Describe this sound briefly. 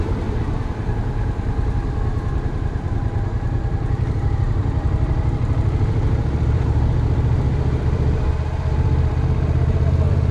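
2015 Yamaha MT-07's two-cylinder engine (a 689 cc parallel twin) running at low revs, its pitch rising and falling gently with the throttle.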